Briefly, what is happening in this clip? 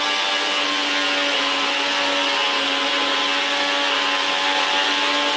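Nutribullet blender running as it purées homemade tomato ketchup.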